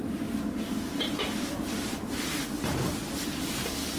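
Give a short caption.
Wok stir-frying.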